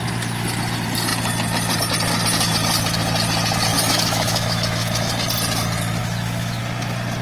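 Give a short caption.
Small tractor's diesel engine running steadily under load while it pulls a rear-mounted bed-shaping implement through the soil.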